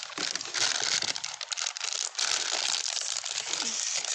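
Plastic snack packet crinkling as it is handled and turned in the hands: a continuous run of close-packed crackles from the wrapper.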